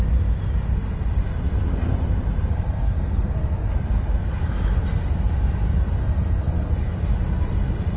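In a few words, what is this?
train horn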